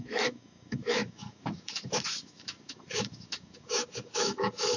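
A pen drawing quick short lines on paper: about fifteen brief, scratchy strokes, one after another.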